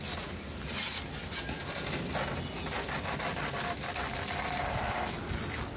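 A jet of white vinegar from a sprayer spattering onto a wooden deck and a rubber doormat, in two spells of hissing spray with a short pause between them.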